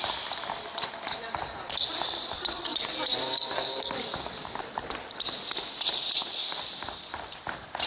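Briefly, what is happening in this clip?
Court shoes stepping quickly on a wooden gym floor in a footwork drill: rapid footfall thuds with many short, high rubber squeaks. Voices talk in the hall.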